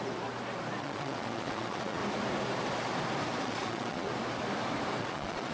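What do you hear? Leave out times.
Surf breaking on a sandy beach, heard from a distance as a steady, even wash of noise.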